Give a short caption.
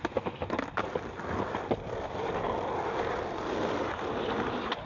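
Skateboard wheels rolling on pavement, broken by sharp pops and clacks of the board's tail and landings.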